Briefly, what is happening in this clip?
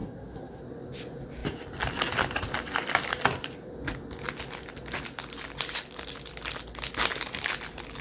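A Topps baseball card pack's wrapper being torn open and crinkled by hand.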